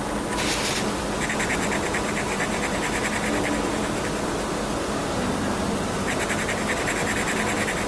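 Fine-tip ink pen scratching on a paper tile in quick back-and-forth strokes, filling a small square with solid ink. The strokes come in two runs of several a second, the first starting about a second in and the second near the end.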